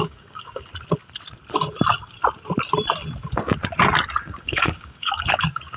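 Irregular wet slaps, splashes and patters of a heap of live small fish flapping in a wet net of water as they are sorted by hand.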